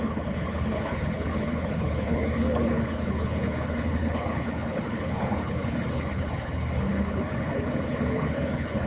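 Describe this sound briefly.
Caterpillar 320D long-reach excavator's diesel engine running steadily under load as the machine swings and digs in mud.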